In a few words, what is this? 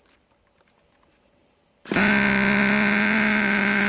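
nitro RC engine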